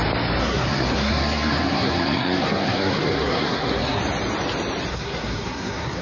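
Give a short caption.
Storm floodwater rushing over a street and pouring down concrete steps: a steady roar of fast-moving water.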